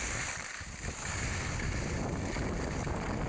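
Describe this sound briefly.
Wind rushing over the microphone and skis scraping over groomed snow during a downhill run, a steady loud rush with a few brief lulls.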